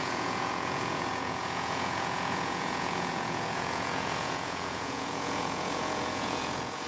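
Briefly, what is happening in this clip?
Eska 4.5 hp two-stroke outboard motor running steadily at cruising speed, driving a small boat along a river.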